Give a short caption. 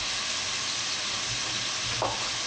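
Chanterelle mushrooms frying in melted butter in a skillet, a steady sizzle.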